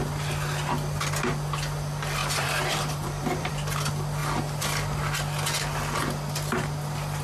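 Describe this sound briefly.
Knife slicing ham on a plastic cutting board, the blade tapping the board at irregular moments.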